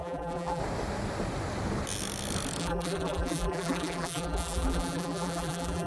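Steady wind noise on the microphone. About one and a half seconds in, it turns to a brighter hiss with faint crackles.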